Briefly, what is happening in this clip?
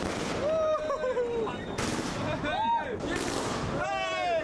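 Fireworks going off overhead: a steady run of bangs and crackling, with people's short exclamations over them.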